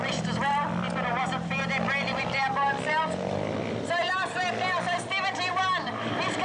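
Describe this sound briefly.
Speedway solo motorcycles racing around a dirt oval, their engines rising and falling in pitch again and again as the riders open and shut the throttle through the bends and down the straights.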